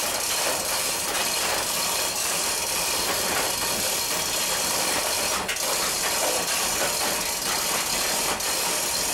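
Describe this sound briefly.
Overhead chain hoist lifting an engine out of a car's engine bay: a few short clanks.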